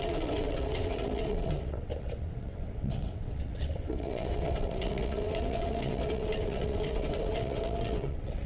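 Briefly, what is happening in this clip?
Industrial sewing machine stitching a seam through soft leather in runs, its motor pitch rising and falling with speed. The stitching stops briefly several times while the bag is turned under the presser foot.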